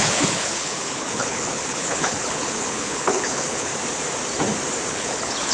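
Steady rush of running water, with a few faint knocks.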